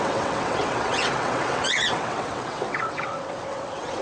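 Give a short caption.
Birds calling.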